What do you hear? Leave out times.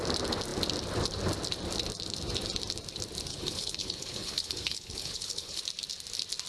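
Heavy rain falling steadily.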